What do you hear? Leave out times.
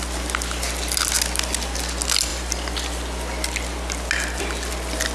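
Plastic communion packaging crinkling and crackling as it is handled and peeled open in the hands.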